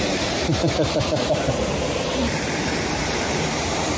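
Steady rushing of a waterfall, an even hiss at a constant level. About a second in, a short burst of a voice cuts through it for under a second.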